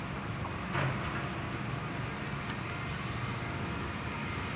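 Heavy diesel engine running steadily, with a single knock about half a second in and a few faint ticks.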